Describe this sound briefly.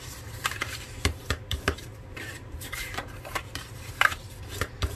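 Pink 65 lb cardstock being handled, folded and creased with a bone folder on a cutting mat. Paper slides and rustles, with irregular sharp taps and scrapes throughout.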